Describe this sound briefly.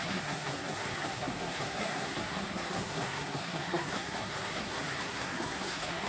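CNY portable embroidery machine stitching a design, its needle mechanism running in a steady, fast run of strokes. It is running smoothly and no longer snagging, after a fault of irregular stitching caused by built-up dirt.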